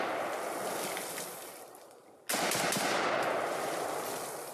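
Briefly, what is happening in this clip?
Zastava M70 AK-pattern rifle in 7.62x39 firing.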